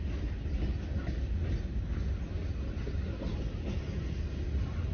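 Freight cars of a Norfolk Southern freight train (boxcars, gondolas and lumber-loaded centerbeam flatcars) rolling past: a steady low rumble of steel wheels on rail with occasional clicks.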